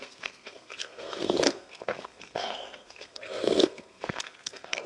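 Ramen noodles being slurped in a few short noisy pulls, with chewing and small utensil clicks in between.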